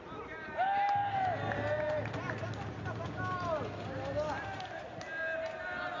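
A sharp pop at the start, fitting a pitched ball landing in the catcher's mitt. From about a second in, several voices shout long, drawn-out calls across the ballpark.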